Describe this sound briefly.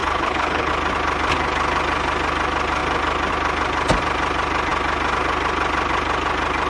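Tractor engine running steadily.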